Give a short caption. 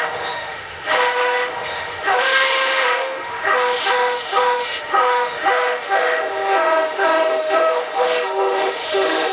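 Diesel locomotive multi-chime air horns sounding a long string of short and longer blasts, the chord changing from one blast to the next.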